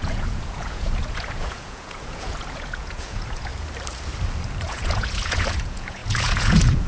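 Wind buffeting the microphone with a steady low rumble while small waves lap at a sandy loch shore; a louder rush of noise comes about five seconds in and fades near seven seconds.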